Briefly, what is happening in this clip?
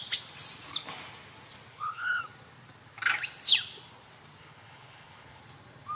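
High animal calls.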